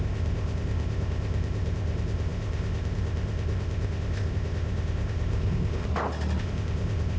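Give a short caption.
An engine idling steadily with a deep hum, a few sharp clicks over it.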